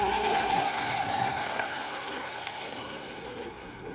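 A fast-electric RC rigger boat running flat out on the water, its motor and propeller giving a steady high whine over the hiss of spray. The whine is loudest about half a second in, then falls slightly in pitch and fades as the boat moves away.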